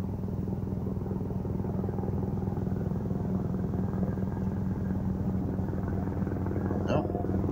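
Low, steady engine rumble of a slow-flying aircraft passing overhead, which the listener judges by its rumble to be military.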